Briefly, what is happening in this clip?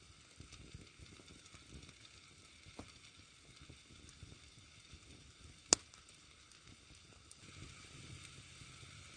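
Small wood fire burning in a fire pan, a faint steady hiss broken by occasional sharp pops.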